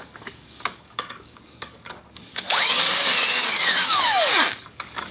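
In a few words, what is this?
impact driver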